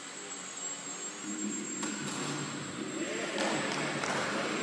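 Electric motors and propellers of small indoor RC model airplanes buzzing in a large echoing sports hall, swelling louder about three and a half seconds in.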